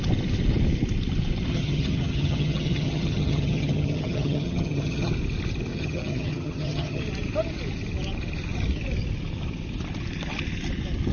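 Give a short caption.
Pair of oxen dragging a plough through flooded paddy mud: steady low sloshing of hooves and plough in water and mud, under a constant low rumble of wind on the microphone.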